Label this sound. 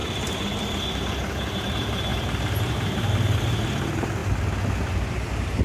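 truck engine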